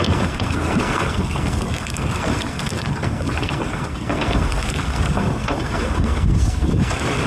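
Water lapping against the hull of a small fishing boat, with a low rumble and scattered light knocks and clicks. The sharpest knock comes a fraction of half a second in.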